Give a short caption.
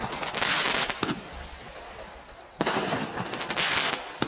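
Bright Star 'Road Rage' 72-shot fireworks cake firing a steady series of shots.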